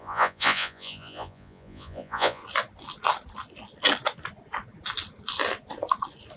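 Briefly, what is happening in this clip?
Close-miked eating of fried chicken: crisp crunching bites and chewing, many sharp crackles in quick succession with a few short pauses.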